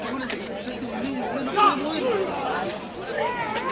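Several voices talking and calling out at once, with no clear words, a louder call just under two seconds in.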